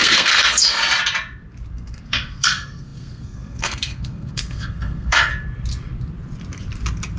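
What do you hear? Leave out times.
Cordless impact wrench running in three longer bursts and several short ones, spinning already-loosened 14 mm nuts off the side plates of a Toyota Tundra's stock bumper crash bar. Sharp metallic clinks of nuts and tools come between the bursts.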